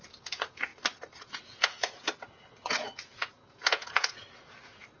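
Rock salt being dispensed from its small bottle over a ramen bowl: a run of sharp, irregular clicks and crackles.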